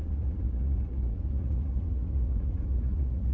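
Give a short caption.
Steady low rumble of a car driving at road speed: tyre and engine noise as heard inside the moving car.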